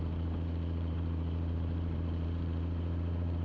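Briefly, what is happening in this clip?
Fendt 512C tractor's diesel engine running close to the microphone.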